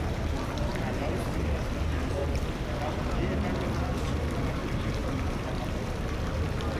large open courtyard at the Architecture faculty of Istanbul Technical University